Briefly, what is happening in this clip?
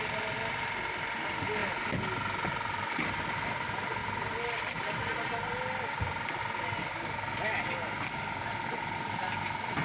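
An engine idling steadily, with indistinct voices talking in the background.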